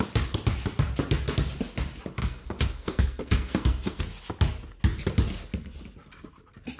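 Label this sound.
dog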